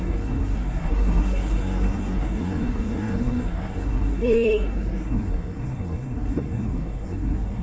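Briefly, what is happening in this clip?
Steady engine and road noise inside a moving car's cabin.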